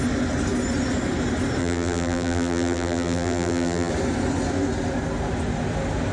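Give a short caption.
Heavy construction machinery engines running steadily, a continuous drone, with a few short horn toots.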